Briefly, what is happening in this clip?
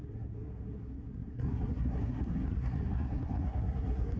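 V-twin engine of a Panhead-style Captain America chopper running on the road, with a rapid, steady exhaust beat.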